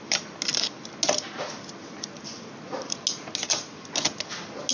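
Irregular sharp clicks and light taps, a dozen or so at uneven intervals, from hands handling a clear plastic food container beside a wooden cutting board.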